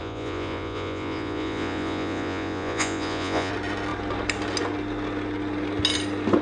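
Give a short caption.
Green Star Elite twin-gear juicer's motor running with a steady low hum.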